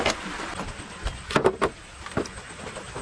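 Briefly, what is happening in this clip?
Hollow knocks of wood and bamboo: firewood logs being set down on a rack and boots stepping on a bamboo slat platform.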